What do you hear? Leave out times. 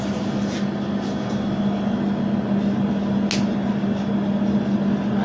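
Steady low mechanical hum of room machinery.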